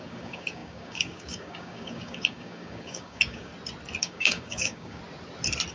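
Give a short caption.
Steel screw key turning and scraping in the threaded bolt of a 1949 Hiatt 104 Darby handcuff, whose worn threads make it catch.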